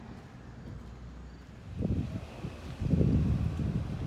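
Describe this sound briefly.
Outdoor street ambience.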